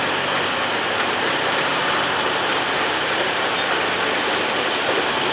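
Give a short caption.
Heavy demolition excavators running steadily, diesel engine and hydraulics, while a sorting grapple handles a rusty steel tank: a few metal knocks and clanks over the machine noise.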